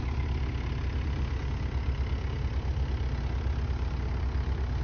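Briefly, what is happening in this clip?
Mahindra Yuvo 585 DI tractor's diesel engine running steadily, driving a peanut thresher that is being fed with peanut plants.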